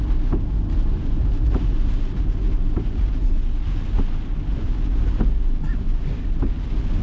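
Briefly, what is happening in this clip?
Inside a car driving in heavy rain: a steady low road-and-engine rumble with raindrops pattering on the windshield and roof as scattered small ticks.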